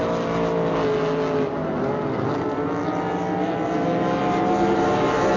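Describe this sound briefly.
Supercharged small-block Chevrolet V8 of a drag-style race boat running at high revs, its pitch wandering up and down with the throttle and the boat's passing.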